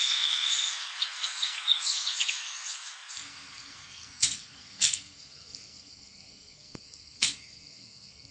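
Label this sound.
birds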